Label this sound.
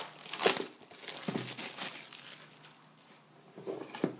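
shrink wrap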